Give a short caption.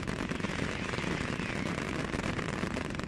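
Fireworks barrage: many comets and low shells launched and bursting in quick succession, the shots merging into a continuous crackling din.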